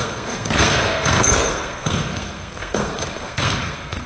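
Basketballs bouncing on a gym floor: about five sharp, irregularly spaced bounces, with a brief high squeak about one and a half seconds in.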